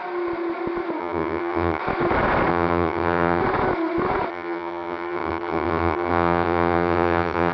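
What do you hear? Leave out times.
Brushless motors and propellers of a 250-size FPV racing quadcopter, heard from its onboard camera: a loud whine whose pitch rises and falls with the throttle, with gusts of wind rumble on the microphone.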